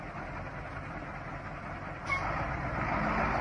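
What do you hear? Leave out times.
KamAZ truck's diesel engine running hard under load as the truck pushes through broken river ice and water.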